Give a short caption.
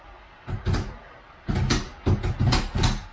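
Typing on a laptop keyboard: irregular clusters of sharp key clicks and taps with short pauses between them.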